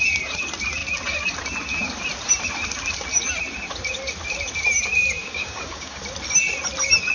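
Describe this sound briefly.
A flock of birds calling at once, a steady dense chatter of many short high calls with no single call standing out.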